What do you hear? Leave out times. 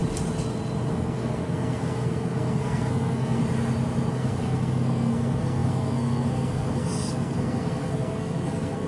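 MAN NG313 articulated city bus's rear-mounted D2866 LUH engine, a 12-litre turbocharged, intercooled horizontal inline six, idling steadily while the bus stands.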